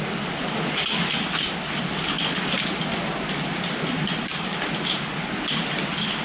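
Irregular light clicks and ticks, about a dozen short sharp ones scattered over several seconds, over a faint steady background hiss.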